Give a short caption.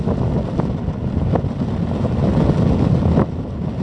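Wind buffeting the microphone with a steady low rumble and gusty thumps, over the engine of a light single-engine aircraft moving along the airfield.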